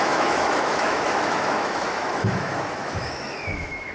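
A steady rushing noise that slowly fades, with a single low knock a little past halfway and a short whistling chirp near the end.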